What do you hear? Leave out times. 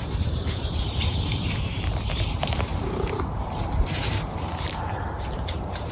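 Tabby cat purring faintly while being stroked, a steady low rumble.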